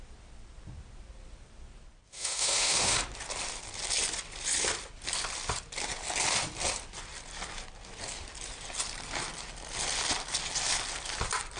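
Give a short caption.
Aluminium foil and baking paper crinkling and rustling as a foil parcel of roasted beef is pulled open by hand.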